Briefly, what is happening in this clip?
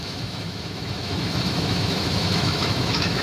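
Combine harvester running while cutting rice: a steady drone with a high hiss over it, swelling and fading as the machine works along the field.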